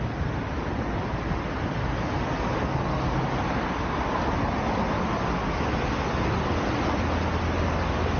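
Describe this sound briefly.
Road traffic noise: passing vehicles with a steady low engine rumble.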